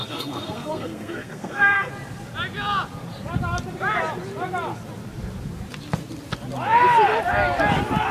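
Footballers calling and shouting to each other on an open pitch as a free kick is taken. A short knock comes about five and a half seconds in, and the shouts grow louder and overlap right after it.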